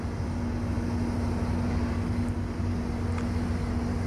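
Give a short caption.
VIA Rail F40PH diesel-electric locomotive standing at a platform, its diesel engine running with a steady low drone and a steady hum.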